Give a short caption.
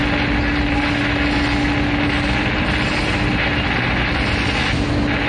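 A mobile crane's engine runs steadily while it hoists a load, over a constant rush of noise.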